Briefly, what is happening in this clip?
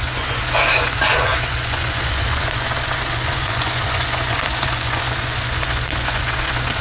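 An egg frying on a bed of tuna sisig in a frying pan: a steady sizzle with scattered sharp pops of spitting fat.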